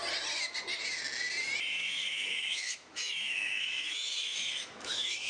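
Piglet screaming in distress while held by hand: long high-pitched squeals, broken by two brief pauses for breath about two and a half and four and a half seconds in.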